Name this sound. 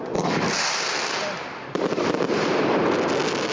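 fireworks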